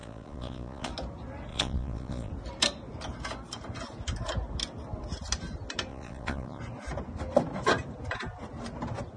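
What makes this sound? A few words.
hand tools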